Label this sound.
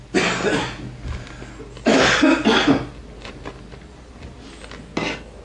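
cough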